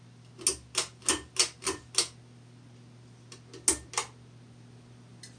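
Pull-chain switches on a Harbor Breeze Vue ceiling fan clicking as the chains are pulled: a quick run of six sharp clicks, then after a short pause two more. A faint low hum from the running fan motor sits underneath.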